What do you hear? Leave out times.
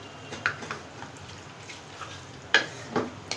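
A spatula stirring and turning chunks of raw marinated beef in a wet marinade in a non-stick karahi, with a few sharp knocks and scrapes of the spatula against the pan.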